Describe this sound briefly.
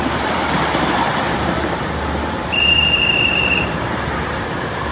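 Ride-on miniature railway train rolling along small-gauge track, its wheels clattering over the rail joints and squealing through the curves.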